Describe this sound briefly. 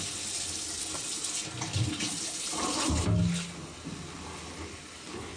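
Kitchen faucet running into a sink during hand dishwashing, with scattered clinks of dishes.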